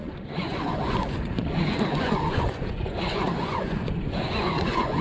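Sougayilang conventional saltwater fishing reel being cranked steadily, winding in line under the load of a hooked fish.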